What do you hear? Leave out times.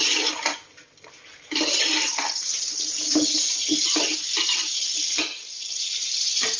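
A metal spoon scraping and clanking against the side of a metal cooking pot as chicken pieces are stirred, in short separate strokes.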